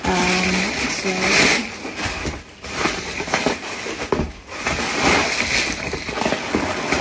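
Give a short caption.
Bubble wrap and plastic packaging crinkling and rustling while wrapped crockery is handled and pulled out of a cardboard box.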